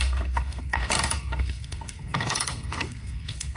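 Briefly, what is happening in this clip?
Ratchet wrench clicking in short spells as its handle is swung back and forth, tightening a motor-mount nut.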